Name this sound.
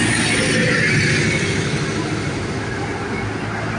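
tractor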